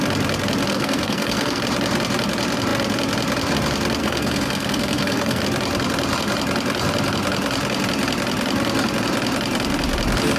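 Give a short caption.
Diesel injection pump test bench running steadily, driving a Denso four-cylinder rotary injection pump during calibration, with an even mechanical hum.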